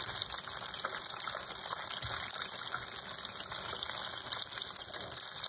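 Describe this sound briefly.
Chicken pieces deep-frying in hot oil: a steady sizzle that grows gradually quieter, with a few low thumps.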